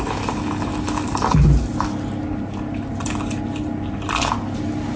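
Boiling water trickling and dripping from a kettle into a glass measuring jug, faint, with one dull thump about one and a half seconds in.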